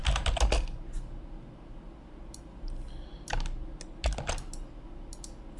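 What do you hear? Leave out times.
Computer keyboard typing.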